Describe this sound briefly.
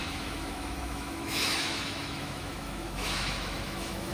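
Engine of a 2017 Ram ProMaster 2500 van idling, heard with the hood open: a steady low hum under a hiss that swells briefly several times.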